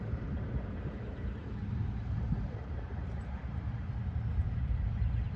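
Low, steady rumble of heavy-haul diesel trucks pulling and pushing a 900,000-pound super-load slowly along the road.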